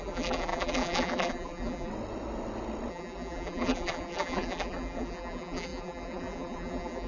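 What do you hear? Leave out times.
Toyota car driving along a narrow paved road: steady engine and tyre hum, with occasional short clicks and rattles scattered through it.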